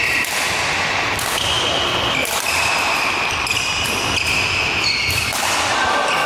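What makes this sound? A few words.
badminton rally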